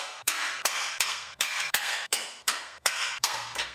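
Steel J-nuts snapping one after another onto the plastic mounting tabs of a pickup truck bumper: a quick, even run of sharp metallic clicks, about three a second.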